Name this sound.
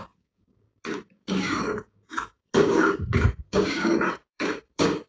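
sizzling food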